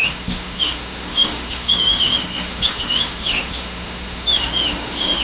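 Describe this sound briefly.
Dry-erase marker squeaking on a whiteboard as handwriting is written.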